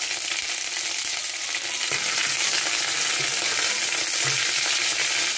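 Hot oil sizzling steadily with small crackles as green chillies, dried red chillies, curry leaves and coriander leaves fry in a tempering (tadka) in a kadai. A wooden spatula stirs through it from about three and a half seconds in.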